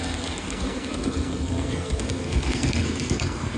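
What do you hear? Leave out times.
Athearn PA-1 HO-scale model diesel locomotive running along the track on DC power: the small electric motor and gears whine with a pitch that wavers up and down over a low rumble of the wheels on the rails.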